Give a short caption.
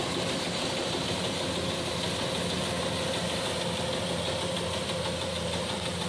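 Kubota DC-105X combine harvester running while harvesting rice: its diesel engine and threshing machinery make a steady, loud mechanical din that stays even throughout.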